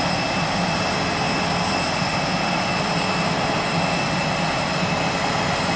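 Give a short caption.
American Eagle Embraer ERJ-145 regional jet's turbofan engines running on the runway, with a steady high whine over the roar.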